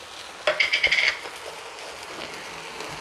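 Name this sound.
spoon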